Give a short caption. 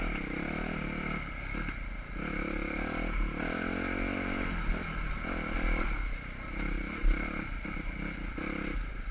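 Dirt bike engine running along a trail, its revs rising and falling with the throttle. Sharp knocks and clatter come through here and there.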